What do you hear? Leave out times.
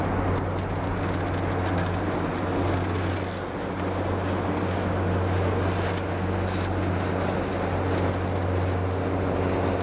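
Airbus A350-900's Rolls-Royce Trent XWB turbofans at takeoff thrust: a loud, steady jet roar with a deep hum underneath as the airliner rolls, lifts off and climbs away.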